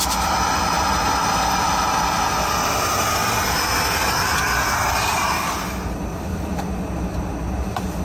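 Canister camping stove burner running with a steady hiss under a pot of water heating, over a low rumble. The hiss drops away about five and a half seconds in.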